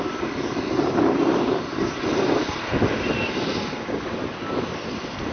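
Matador Shantui ME315 tracked excavator's diesel engine running under hydraulic load as the machine lifts a full bucket of soil and swings. The engine note is strongest for the first half and eases off about two and a half seconds in, with a few short knocks around then.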